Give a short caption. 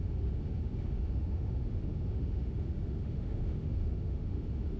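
Jet airliner's engines at takeoff power heard from inside the cabin: a loud, steady low rumble through the takeoff roll and climb-out.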